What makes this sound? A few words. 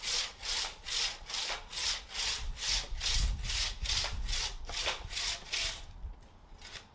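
handsaw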